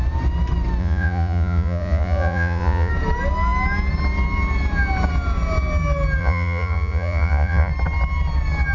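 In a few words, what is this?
siren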